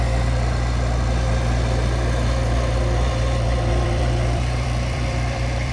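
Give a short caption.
Diesel engine of heavy earthmoving equipment running steadily.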